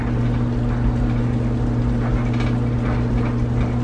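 A silicone spatula stirring linguine in a creamy sauce in a cast-iron skillet: soft, wet, irregular stirring sounds over a steady low hum.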